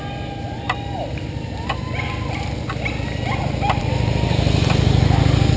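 Engines of a police motorcycle and a pickup truck approaching slowly, their rumble growing louder toward the end. Short tones that rise, hold and fall sound over it, with faint clicks about once a second.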